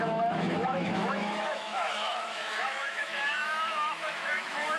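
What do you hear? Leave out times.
A field of sport compact dirt-track race cars running together, several four-cylinder engines overlapping, their notes rising and falling as they work through the turns.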